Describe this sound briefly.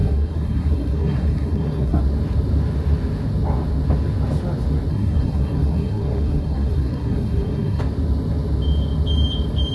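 Low, steady rumble inside a commuter train as it stands at a station platform, with a few light clicks.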